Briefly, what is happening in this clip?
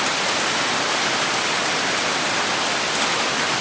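Steady rain hissing on rainforest foliage, with a few faint scattered ticks of drops.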